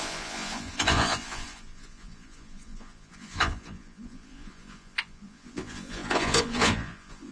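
Scattered sharp clicks and knocks, with a brief rushing hiss in the first second or so.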